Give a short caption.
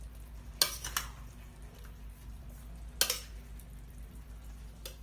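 A metal spoon scraping and knocking against a steel wok as stew is dished into a bowl. The wok is tipped and scraped out.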